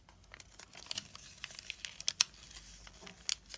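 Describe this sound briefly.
A sheet of colored origami paper crinkling and rustling under the fingers as it is folded, with irregular sharp crackles as the creases are pressed flat. The paper is being folded into a crane base, its flap pushed upward and flattened.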